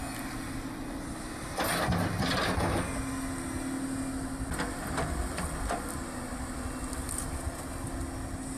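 Log loader's diesel engine running steadily, with a loud clatter of logs dropped from the grapple onto the trailer about two seconds in, then a few lighter knocks of wood and steel.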